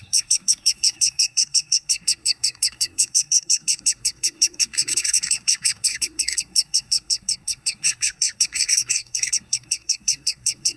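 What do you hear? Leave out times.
Woodpecker nestlings in their tree-hole nest begging nonstop.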